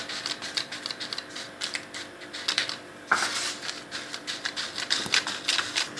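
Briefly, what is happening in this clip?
A hand pressing and patting buttery crushed Oreo crumbs into a foil-lined pan: dense crackling and crinkling in stretches.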